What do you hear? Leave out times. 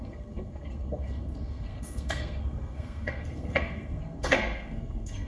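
Eating sounds of a man eating pap with slimy ogbono soup by hand: scattered small wet clicks and smacks of the mouth and fingers.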